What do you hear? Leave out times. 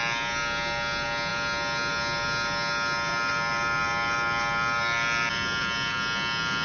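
Cordless electric hair clipper with a guard comb buzzing steadily as it cuts short hair at the back of the neck, its tone shifting slightly a few times as the blade meets the hair.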